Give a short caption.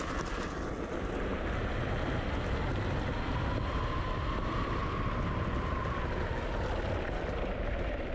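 Talaria Sting electric dirt bike pulling away and riding a gravel track. Its motor whine rises and falls with speed over a heavy rumble of wind and gravel under the tyres.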